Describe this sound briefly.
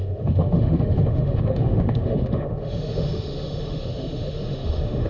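Scuba diver breathing through a regulator underwater.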